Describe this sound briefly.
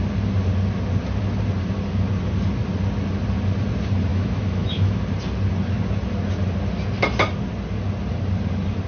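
A steady low hum throughout, with a few light clinks and taps on a glass mixing bowl as shredded cabbage and spices are added and mixed by hand.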